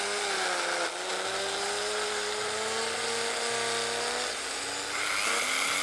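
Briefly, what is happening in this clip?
Handheld power tool motor running loud and steady, probably while working wood.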